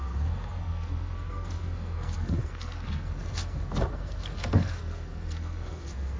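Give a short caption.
2016 Honda Civic's 2.0-litre four-cylinder engine idling with a steady low hum.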